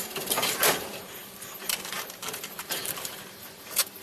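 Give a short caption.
Metal parts of a go-kart's front wheel spindle and C bracket clinking and knocking as they are handled and taken apart by hand: a scatter of clicks.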